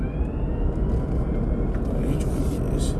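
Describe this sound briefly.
Ambulance siren wailing.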